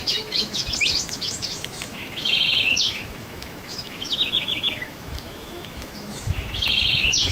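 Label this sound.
songbird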